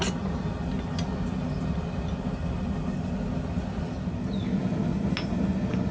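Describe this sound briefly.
Steady low hum with a couple of faint clicks while annealed copper sheet is worked by hand in a vise.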